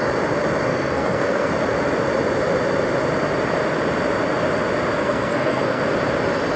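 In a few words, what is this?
propane torch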